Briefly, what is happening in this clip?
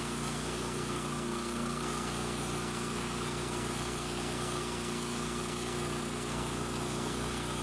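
Multi-blade chopper-grinder driven by an 18 HP electric motor, running steadily at an even pitch while grinding dried plant material fed into its hopper.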